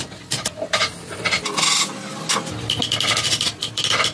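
Irregular sharp wooden clicks and knocks as a stave-built wooden bowl is handled and turned, with loose wood shavings rattling out of it. Near the end a steady machine noise starts.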